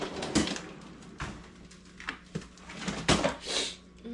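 A few scattered knocks and clunks of kitchen items and a cupboard or door being handled, the loudest about three seconds in.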